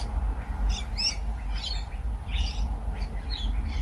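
Birds chirping: a run of short, high chirps every half second or so, over a steady low rumble.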